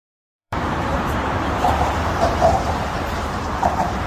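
Dead silence for under a second, then steady outdoor traffic rumble with faint voices of passers-by on a bridge walkway.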